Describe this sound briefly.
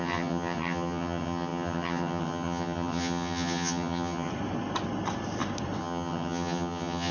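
Scattered short clicks and taps from sucking on a straw clogged with hard ice cream, over a steady low background hum with a faint steady tone.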